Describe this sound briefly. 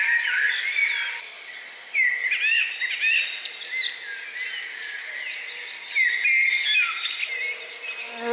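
Several small birds singing with quick chirps and trills.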